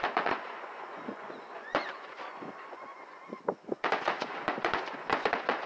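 Aerial firework shells bursting: clusters of sharp bangs and crackling reports, a quick rattle of cracks at the start, a single crack about one and a half seconds in, and a dense run of reports between about three and a half and five and a half seconds in.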